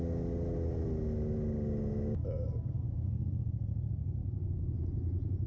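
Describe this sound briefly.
Can-Am Maverick X3 side-by-side's three-cylinder engine running on a rough trail, heard from on board, its pitch rising and falling as the throttle is worked.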